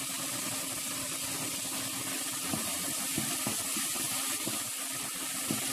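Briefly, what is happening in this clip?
Ginger-garlic paste with a little water frying in oil in a pan: a steady sizzle with a few faint knocks.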